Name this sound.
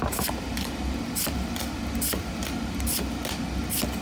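trading cards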